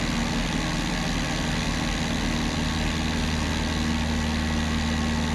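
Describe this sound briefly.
A propeller aircraft's engine running steadily in flight, heard close up from the aircraft itself. It makes a continuous drone under a rush of air noise, and its pitch shifts slightly a couple of times.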